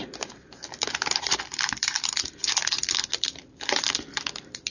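Foil wrapper of a Pokémon TCG Sword & Shield booster pack being torn open and crinkled in the hands: a dense run of sharp crackles with a short break a little under four seconds in.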